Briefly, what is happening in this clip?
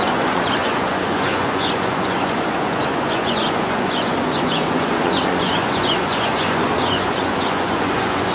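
Small songbirds giving short, high chirping calls again and again over a steady outdoor rush, with a faint low hum beneath.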